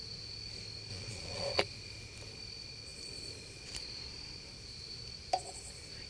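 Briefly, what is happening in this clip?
Steady chorus of crickets, two high unbroken pitches over a low background rumble, broken by a few sharp clicks.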